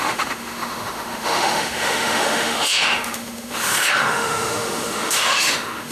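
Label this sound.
adhesive can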